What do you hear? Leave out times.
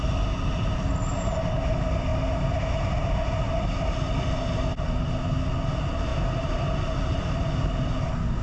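Jet ski engine running at speed, its pitch climbing as it gets going.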